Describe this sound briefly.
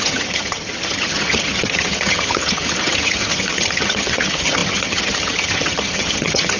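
Rain falling: a steady hiss with frequent sharp, irregular taps of single drops landing close by.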